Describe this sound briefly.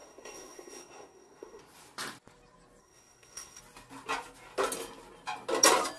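Sheet-metal stove housing being handled and fitted together: irregular metal clanks and knocks with scraping between them.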